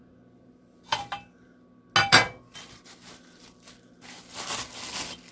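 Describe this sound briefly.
Clear plastic bags crinkling and rustling as metal tortilla bowl pans are unwrapped, with a few sharp knocks of the pans. Two knocks come first.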